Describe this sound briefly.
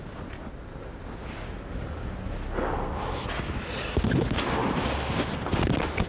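Footsteps on a snowy, slushy sidewalk.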